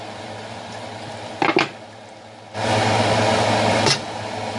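Steady hum and fan-like noise from a kitchen appliance. It jumps much louder about three seconds in and stays there. A short clatter comes a little before the jump.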